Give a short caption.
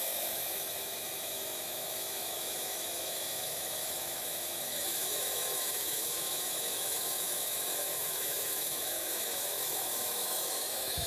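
Walk-behind concrete cutter with a 10 hp three-phase electric motor and a 14-inch blade. Its motor hums steadily.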